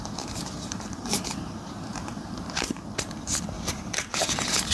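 A small cardboard box handled and worked open by hand: scattered sharp clicks and taps of fingers and nails on the card, several of them in the second half.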